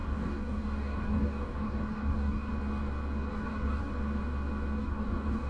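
Steady electrical hum with background hiss, several unchanging tones and no speech.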